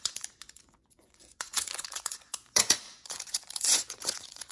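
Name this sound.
card pack wrapper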